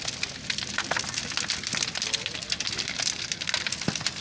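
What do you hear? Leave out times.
Large bonfire of piled branches crackling, with many sharp irregular pops and snaps.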